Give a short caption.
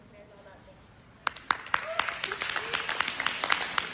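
A small audience applauding.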